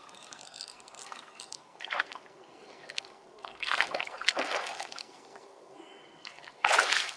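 Water splashing in three short bursts, the last and loudest near the end: a hooked bass thrashing at the surface beside a kayak as it is reeled in.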